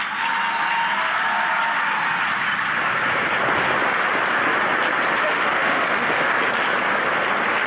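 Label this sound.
audience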